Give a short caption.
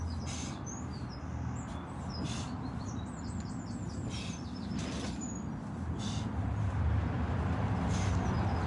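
Birds chirping in quick runs of short, high notes over a steady low background rumble.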